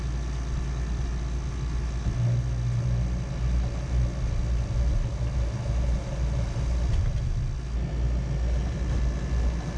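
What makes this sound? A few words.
rod wrapper motor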